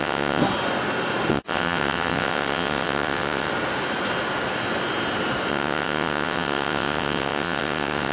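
Distant city traffic noise heard from high above the streets, a steady hum. The sound cuts out for an instant about one and a half seconds in.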